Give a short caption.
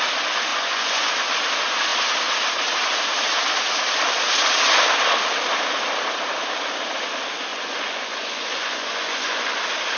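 Heavy ocean surf breaking on the shore: a continuous rushing wash of foam and breakers that slowly builds in loudness.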